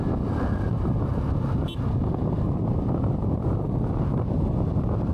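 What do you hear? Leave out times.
Steady wind rush buffeting the microphone of a motorcycle rider at speed.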